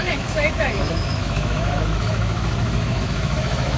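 A vehicle engine idling, a steady low hum, with people talking over it.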